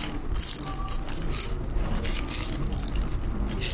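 Paper rustling and crinkling in short bursts as Bible pages are leafed through to find a passage.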